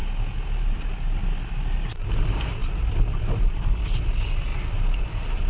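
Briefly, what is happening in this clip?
Ford EcoSport heard from inside the cabin, driving slowly over a rough, rutted dirt track: a steady low rumble of engine and tyres.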